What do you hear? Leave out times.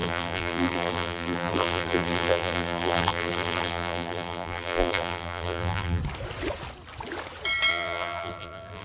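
Water splashing and surging as a person wades quickly through waist-deep water.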